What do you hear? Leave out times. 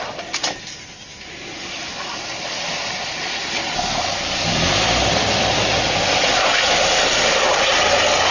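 Steady noise of a concrete road-building site with a truck running, broken by two short lulls.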